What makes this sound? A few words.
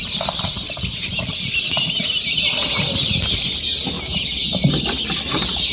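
quail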